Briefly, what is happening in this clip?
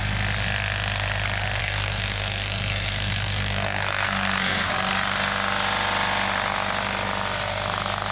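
Tractor engine under load driving a Loftness Timber Ax Extreme PTO brush shredder, its rotor mulching standing brush: a steady engine drone under a rushing, crackling noise of material being shredded, the pitch and load shifting a little as it pushes into the brush.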